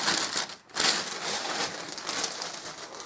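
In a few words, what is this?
plastic bag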